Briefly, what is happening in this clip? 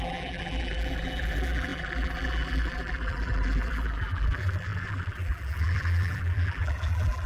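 Tractor engine running steadily.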